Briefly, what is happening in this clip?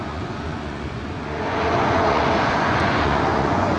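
Jet engines of a Boeing 737-300 freighter (CFM56-3 turbofans) running at takeoff power.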